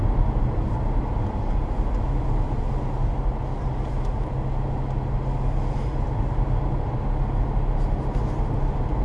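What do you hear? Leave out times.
Steady low drone of a car's engine and tyres on the road, heard inside the cabin while driving at a constant speed.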